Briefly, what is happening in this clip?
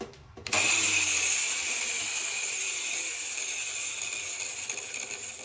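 A couple of knocks as the angle grinder in a homemade sliding cut-off stand is handled.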